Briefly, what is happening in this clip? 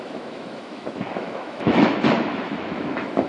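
Aerial fireworks bursting.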